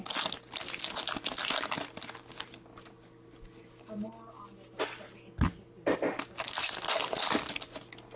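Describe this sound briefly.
Foil trading-card pack wrapper being crinkled and torn open in two bouts.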